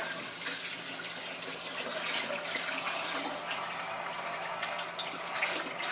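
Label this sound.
pouring water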